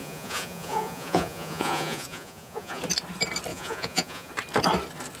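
Scattered faint clicks, taps and light scrapes from a steel pipe wrench being worked on a PVC threaded male adapter as it is turned into a cast iron stack hub. The sharpest knock comes about four and a half seconds in.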